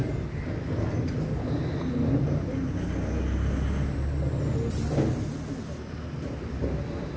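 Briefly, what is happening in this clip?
Bus running along a city street, heard from inside the cabin as a steady low engine and road noise.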